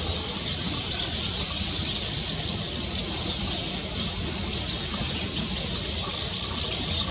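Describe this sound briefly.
Steady high-pitched insect chorus.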